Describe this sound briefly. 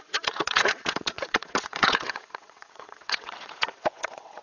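Rough handling noise from a camera being moved around at the water's surface, with crackles, knocks and splashing in several loud spells.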